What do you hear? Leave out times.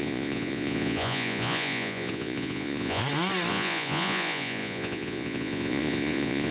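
Clone Husqvarna 372XP two-stroke chainsaw idling.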